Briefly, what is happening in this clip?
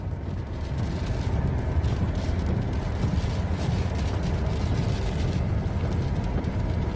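Steady engine and road noise of a vehicle driving along a paved road, heard from inside the cab as a continuous low rumble.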